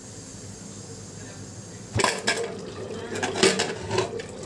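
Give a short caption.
Aluminium pressure cooker being opened.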